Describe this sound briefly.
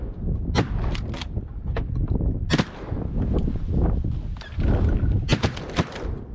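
Volley of shotgun blasts from several hunters firing at ducks: many sharp shots, irregularly spaced, some in quick pairs and triples, with pump shotguns being cycled between shots.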